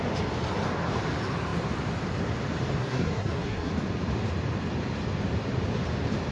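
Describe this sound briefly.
Freight train wagons rolling past on the rails.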